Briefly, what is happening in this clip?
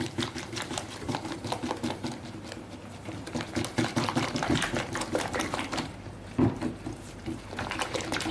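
Wire whisk beating whipped-cream powder and milk in a glass bowl, its wires clicking quickly against the glass.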